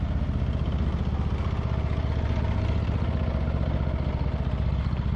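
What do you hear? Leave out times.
A small engine running steadily close by, with a fast, even pulse of firing strokes.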